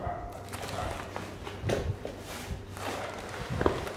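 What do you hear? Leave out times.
Plastic packaging being handled and unwrapped: an inflatable air-column bag, a plastic bag and bubble wrap rustling and crinkling in irregular bursts.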